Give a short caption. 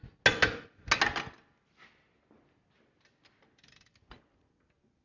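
Torque wrench ratcheting and clicking in three short bursts, each a few quick metallic clicks, as the three 13 mm unit-bearing retaining bolts are torqued to 75 ft-lb.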